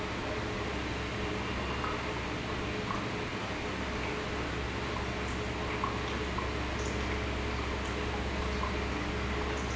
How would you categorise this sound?
Soundscapes > Indoors